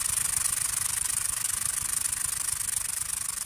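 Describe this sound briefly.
Stepper motor of a homemade automated PCB machine driving its photoresist exposure carriage along a linear rail.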